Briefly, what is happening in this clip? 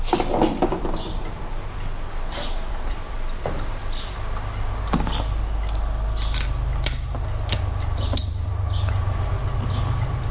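A compression tester's hose and screw-in adapter being handled and threaded into an empty spark-plug hole: scattered light clicks and knocks of metal fittings.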